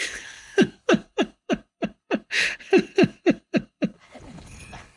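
A person laughing: a run of about a dozen short "ha" pulses, roughly three a second, each dropping in pitch, with a breathy gasp partway through.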